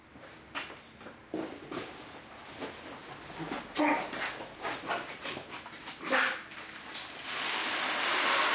Dragging a body across a concrete floor
Somebody grunts as they drag a dead body across a concrete floor.
Hear all of my packs here.
field-recording, murderer, killer, scrape, dead-body, staged, foley-sound, floor, cadaver, assassin, ground, scraping, body, drag, dragging, crime-scene, grunt, heavy, corpse, coverup, hitman, crimescene, basement, foley, true-crime